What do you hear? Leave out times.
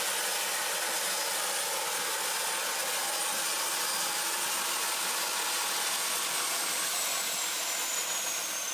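Homemade gas turbine running at speed, a loud rushing roar with a steady high-pitched whine.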